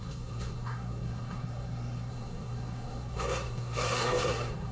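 A glass canning jar being lifted out of a boiling-water-bath canner with a jar lifter: a few faint light clicks, then a brief splash and rattle of water and metal about three and a half seconds in, over a steady low hum.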